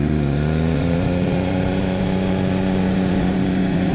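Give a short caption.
Yamaha MT-10's crossplane inline-four engine running under way, mostly at steady revs.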